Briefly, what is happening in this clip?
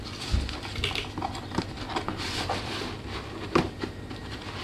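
Cardboard box being opened and its packaging handled: irregular scrapes, taps and rustles of cardboard and paper.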